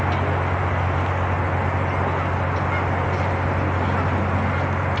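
Steady low drone of the idling fireboat's engines, with a constant background hiss and no change in level.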